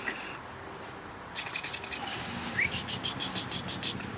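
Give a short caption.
Small birds chirping.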